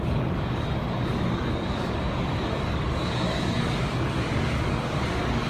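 Taiwan High Speed Rail 700T train pulling out of the station: a steady rush of running noise with a faint high whine.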